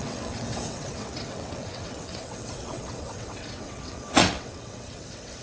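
A small narrow gauge steam locomotive and its carriages pulling away, heard as a faint, steady rumble with light ticks and clatter from the wheels and rails. A single sharp knock comes about four seconds in.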